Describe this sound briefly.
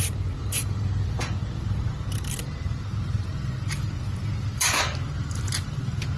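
Hand ratchet clicking in short, scattered runs while tightening the bolts of a throttle body on an LS intake manifold.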